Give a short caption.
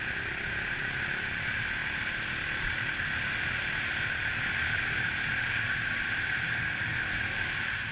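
Racing kart engine running hard at speed, its pitch rising and falling with the revs through corners and straights.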